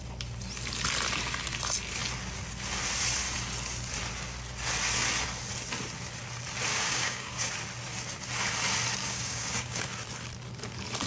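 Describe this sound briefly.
Two horse sponges caked in powdered detergent and cleaner, squeezed and kneaded by gloved hands in a stainless steel bowl.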